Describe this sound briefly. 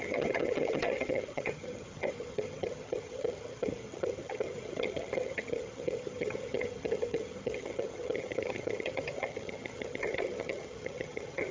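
Paintball markers firing across the field.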